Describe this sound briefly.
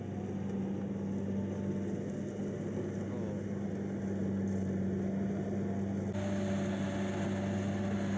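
Kubota DC-70G rice combine harvester engines running at a steady drone.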